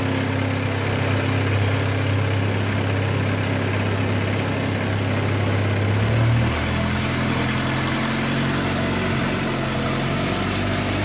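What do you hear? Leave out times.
Long-tail boat engine running steadily under way, its pitch dipping and picking up again a few times, over the hiss of water.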